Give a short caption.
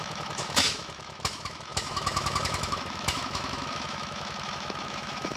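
Petter M 4 hp single-cylinder stationary engine running steadily, a rapid even beat of exhaust firing, with a few sharper knocks standing out now and then.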